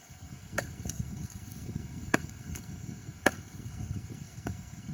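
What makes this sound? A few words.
wood chopping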